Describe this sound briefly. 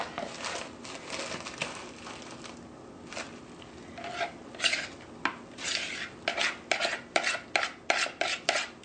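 A metal spoon stirring and scraping a thick creamy mixture in a plastic mixing bowl.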